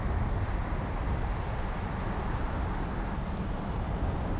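Pickup truck driving on the highway: a steady low rumble of road and engine noise with tyre hiss, even throughout.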